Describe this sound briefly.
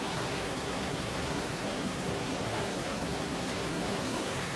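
Helicopter in flight heard from inside: a loud, steady rush of engine, rotor and wind noise.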